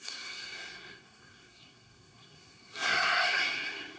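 A man sighing: a long breathy exhale about three seconds in that fades away over a second, after a fainter breath near the start. A brief low sound comes right at the end.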